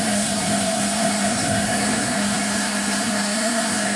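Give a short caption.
Steady electrical hum made of several steady tones, with a few faint clicks scattered through it.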